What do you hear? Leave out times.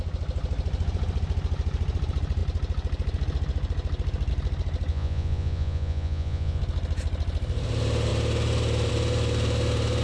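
Small Grove Stevedore mobile crane's propane-fuelled Onan engine running steadily while the crane handles a load.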